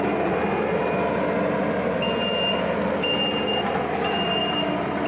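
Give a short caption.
Kubota compact track loader running steadily while dozing dirt.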